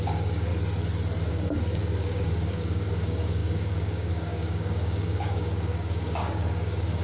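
Sliced taro root (arbi) with onions and green chillies sizzling in oil in a wok, over a steady low hum, with one sharp click about two seconds in.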